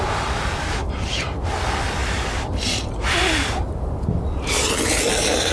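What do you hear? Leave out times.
Ramyeon noodles being slurped in a series of sucking pulls.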